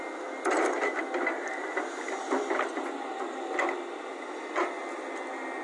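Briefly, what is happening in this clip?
Volvo crawler excavator digging hard red earth and rock.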